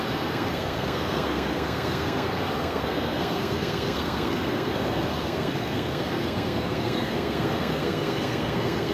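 Boeing 777-200 jet engines running in a steady, loud rush of noise as the airliner lands and rolls down the runway.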